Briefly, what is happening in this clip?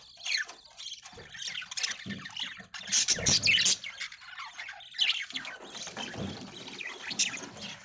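A flock of budgerigars (budgies) chattering and warbling, a rapid high-pitched twittering that swells and fades in bursts.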